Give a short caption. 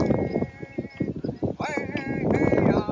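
Native American ceremonial singing: voices holding long, level notes, breaking off and starting again, with an uneven knocking beat underneath.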